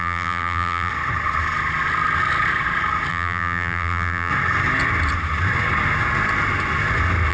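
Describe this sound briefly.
Snowmobile engine running under load on an uphill climb, its pitch rising and falling with the throttle.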